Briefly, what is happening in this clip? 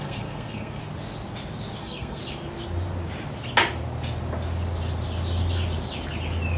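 Seven-week-old Labrador retriever puppies playing and scuffling over toys.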